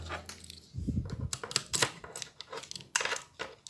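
Key being turned in the lock cylinder of a Volkswagen Saveiro G6 tailgate handle assembly to test the mechanism: a soft knock about a second in, then a run of small sharp clicks as the cylinder, cam and spring-loaded parts move.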